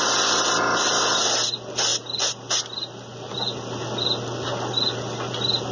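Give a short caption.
Gravity-feed airbrush hissing with compressed air as it sprays thin paint onto a model figure.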